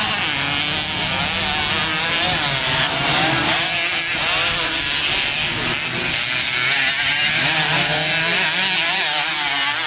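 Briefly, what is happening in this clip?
Several motocross dirt bikes racing, their engines revving hard and falling back again and again with overlapping, constantly changing pitches.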